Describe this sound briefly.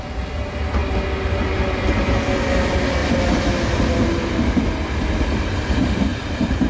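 Locomotive-hauled passenger train passing: a falling pitch as the front goes by.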